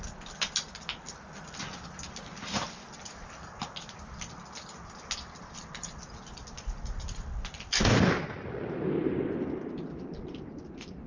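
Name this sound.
flintlock pistol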